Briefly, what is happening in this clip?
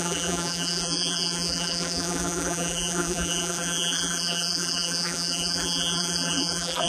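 Night insects, such as crickets, chirping in a chorus over a steady high whine.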